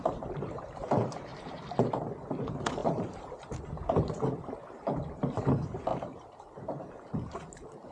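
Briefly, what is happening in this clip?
Kayak paddling: irregular splashes and drips as the paddle blades dip into and leave the lake water.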